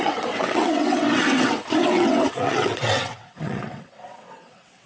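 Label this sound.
tiger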